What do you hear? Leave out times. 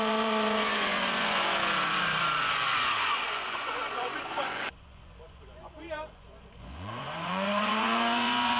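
Loud exhausts of modified vehicles, each revved up and held at steady high revs for a sound-level meter reading.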